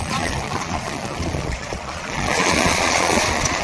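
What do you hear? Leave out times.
Water sloshing and splashing around an African elephant as she wades through a river.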